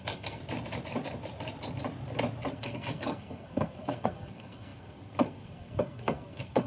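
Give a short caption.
Hand tools clicking and knocking against a ceiling fan's metal motor housing as its cover screws are undone.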